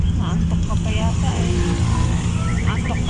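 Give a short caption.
Steady engine hum and road noise heard from inside a moving road vehicle, with no change in speed or gear.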